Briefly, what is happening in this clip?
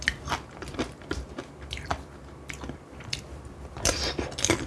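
Close-miked chewing and crunching of tanghulu, fruit coated in a hard, glassy sugar shell. It is a dense, irregular run of crisp cracks and wet chews, with several louder crunches scattered through.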